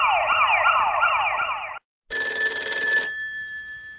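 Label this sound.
siren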